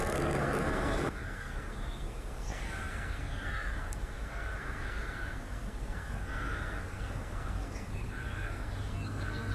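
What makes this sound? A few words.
bird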